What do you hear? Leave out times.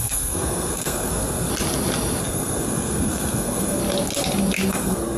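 A small plastic packet of parmesan cheese powder crinkling and being tapped as the powder is shaken out.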